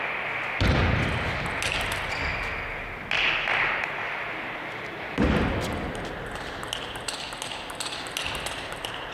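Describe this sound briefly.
Table tennis rallies: a celluloid-type ball clicking sharply off the rackets and the table in quick exchanges, with a few heavier knocks.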